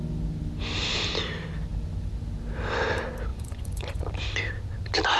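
A man breathing heavily: a few long, breathy exhalations or sighs roughly every two seconds, the last one the loudest, over a low steady hum.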